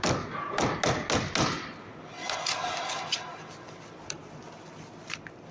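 Clatter of freshly CNC-cut aluminium-plastic composite and acrylic sheet panels being pulled from the router bed and handled: a quick run of about seven sharp knocks in the first second and a half, then a few scattered taps.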